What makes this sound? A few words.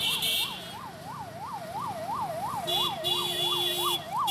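siren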